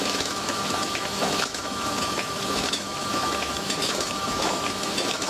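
Electric mortar mixer churning thick grey cement paste in a steel bowl: a steady gritty swishing and scraping from the beater and scraper blade, with a constant motor whine underneath.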